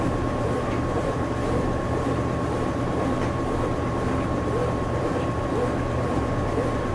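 Electrolux LTM16 Direct Drive top-load washing machine in its spin cycle, the basket spinning fast: a steady machine hum with a constant high whine.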